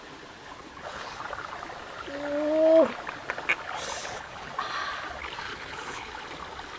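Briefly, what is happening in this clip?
Shallow stream running and trickling over rocks, steady throughout.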